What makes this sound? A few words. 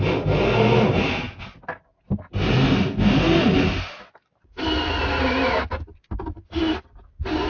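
power drill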